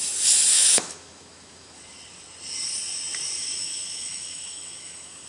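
High-pressure air hissing through a RAP4 scuba fill station into an HPA paintball tank as the scuba tank valve is opened. A loud hiss lasts about a second and cuts off sharply. After a short pause a softer hiss with a high whistle starts and slowly fades as the HPA tank fills and the pressures equalize.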